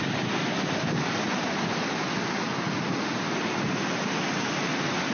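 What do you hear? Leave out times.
Atlantic surf breaking and washing over a flat rock reef shelf.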